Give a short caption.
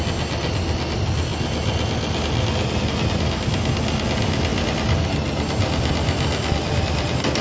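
Power drill spinning the 3/8-inch threaded rod that drives the table saw fence along its rail, running steadily.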